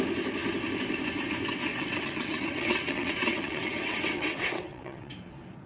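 Beier USM-RC-2 sound module playing a simulated air-cooled Volkswagen Beetle engine through a small speaker, running on after a rev and then cutting off abruptly about four and a half seconds in, followed by one short click.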